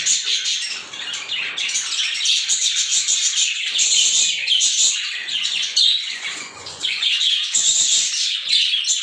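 A flock of budgerigars chirping and warbling together, a dense, continuous chatter of many overlapping high calls.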